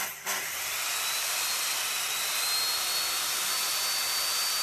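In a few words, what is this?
power tool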